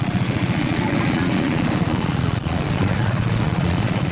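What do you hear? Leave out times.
A motorcycle engine runs steadily as the bike rides through floodwater over a road, with water hissing and splashing around the wheels.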